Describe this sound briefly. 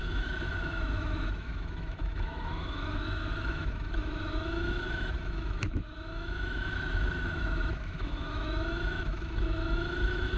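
Electric drive motor and drivetrain of a 1/10-scale F1/10 race car whining, the pitch repeatedly rising and falling as the car speeds up and slows through the turns. Underneath is a heavy low rumble of chassis vibration picked up by the car-mounted camera, with a few sharp clicks.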